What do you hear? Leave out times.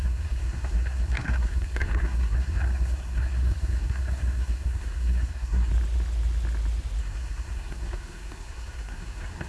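Steady low rumble of a Peugeot car's engine and tyres heard from inside the cabin.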